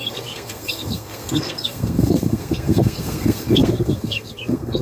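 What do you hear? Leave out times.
Chicks and ducklings peeping, many short high chirps throughout.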